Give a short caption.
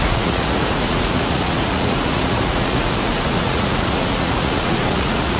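Steady pink noise used as a headphone test signal.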